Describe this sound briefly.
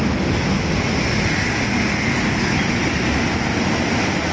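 Road traffic on wet asphalt: engines of passing motorcycles and buses with tyres hissing on the wet road, a steady wash of noise whose low engine rumble swells and fades as heavier vehicles go by.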